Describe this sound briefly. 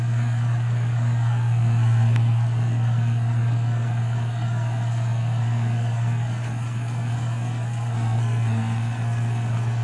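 New Holland combine harvester running steadily under load while harvesting rice.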